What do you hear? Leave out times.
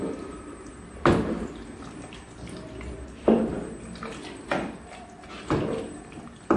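Wooden spoon stirring a thick stew of cassava leaves and beans in sauce in a pot.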